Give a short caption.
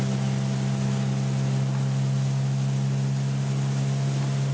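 Outboard motor of a motor launch running steadily at cruising speed, its pitch shifting slightly a few times, over a steady hiss of water and wind.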